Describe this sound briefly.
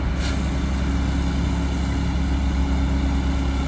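Heavy diesel dump truck engine running steadily under load while its hydraulic hoist raises the loaded tipper bed.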